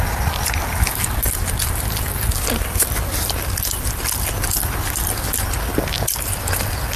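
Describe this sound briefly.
A person eating close to the microphone: chewing and biting, with many irregular sharp mouth clicks and smacks, over a steady low rumble.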